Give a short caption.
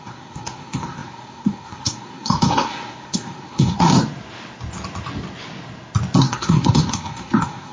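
Typing on a computer keyboard: irregular key clicks in scattered bursts with short pauses.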